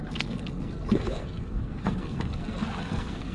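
Crab pot hauled up the side of a small boat and lifted out of the sea, water streaming and dripping off it near the end, over a steady low rumble from the boat and a few knocks.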